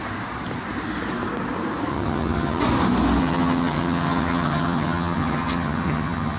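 A motor vehicle passes on the road, growing louder to a peak about halfway through and then fading away.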